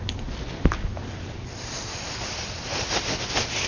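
Two light knocks in the first second, then from about two seconds in a crackling rustle of cloth as bed linen is handled and gathered up.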